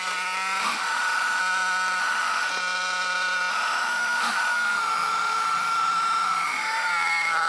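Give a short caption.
Hobao Hyper ST 1/8-scale truggy's MacStar .28 nitro engine, tuned to run slightly rich.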